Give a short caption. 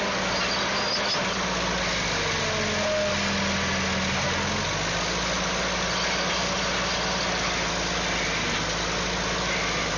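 Diesel engine of a Caterpillar 955H track loader running steadily while the loader pushes through brush.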